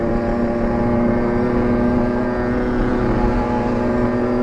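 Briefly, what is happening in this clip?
Motorcycle engine pulling steadily under way, its pitch slowly rising.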